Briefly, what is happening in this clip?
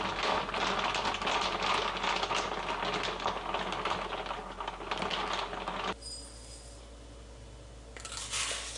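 Ice cubes in an iced dalgona coffee clinking and knocking against the glass as a straw stirs the drink, with a busy rustle of small clicks.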